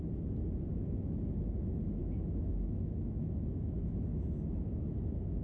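Loud, steady rumble inside the cabin of an Airbus A320 rolling along the runway: jet engine noise and rolling noise heard through the cabin from a window seat.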